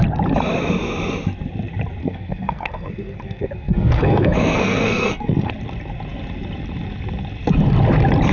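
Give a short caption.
Scuba diver breathing through a regulator underwater.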